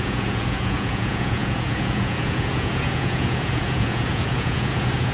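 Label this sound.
truck engine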